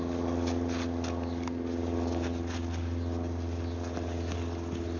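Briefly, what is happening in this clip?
A steady low machine hum at a fixed pitch, with faint scattered taps and shuffles of a horse's hooves moving on sand.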